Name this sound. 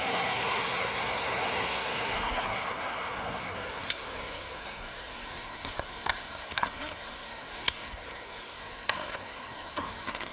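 blowtorch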